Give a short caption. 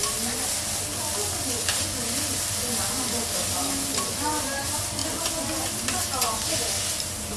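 Diced chicken, onion and mushrooms sizzling on a teppanyaki steel griddle, with the clicks and scrapes of a metal spatula and fork turning and chopping them.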